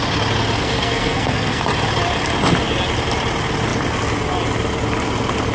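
Four-wheel-drive vehicle engine running steadily at low revs, with a few short knocks about two seconds in.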